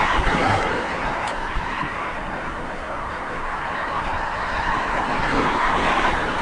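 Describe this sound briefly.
Road traffic noise.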